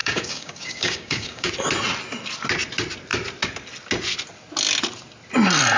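Irregular clicks and knocks of a ratchet wrench working a plug on a car's rear axle, two to three a second, then a louder short scrape with a falling pitch about five seconds in.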